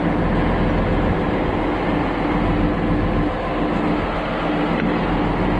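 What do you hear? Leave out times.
John Deere 710D backhoe's diesel engine running steadily, a continuous low rumble with a steady hum of tones over it.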